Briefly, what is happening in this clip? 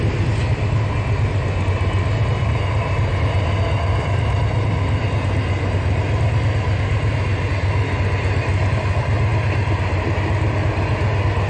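Container freight train passing at speed: a steady low rumble.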